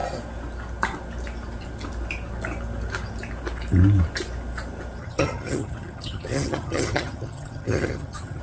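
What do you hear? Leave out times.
People eating braised pork back ribs and boiled radish greens: quiet chewing and mouth sounds with light clicks of chopsticks against bowls, scattered throughout.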